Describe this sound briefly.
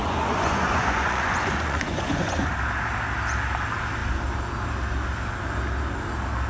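Road traffic passing the crossing over a steady low rumble.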